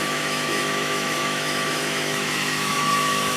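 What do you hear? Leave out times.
Woxcker JL7 10W diode laser engraver running an engraving job: a steady, multi-toned machine whir from its motors and fan as the laser head travels over the plywood.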